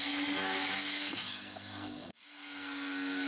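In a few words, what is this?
jigsaw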